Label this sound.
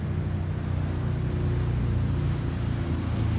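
motor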